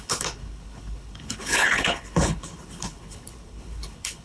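Craft knife working thin laser-cut plywood: a few sharp clicks and light scraping, with a longer scrape about two seconds in.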